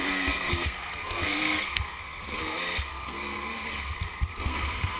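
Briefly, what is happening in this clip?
Dirt bike engine revving up and falling back again and again as it is ridden hard over rough ground, with heavy wind buffeting on the microphone and frequent knocks and clatter from the bumps.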